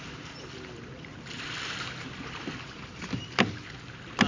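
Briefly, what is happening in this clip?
Paddles of a two-person racing kayak dipping into calm water.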